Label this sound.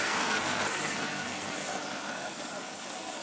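ATV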